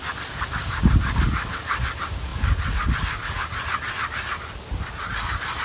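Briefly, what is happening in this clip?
A stiff flat paintbrush scrubbing varnish back and forth over an oil painting.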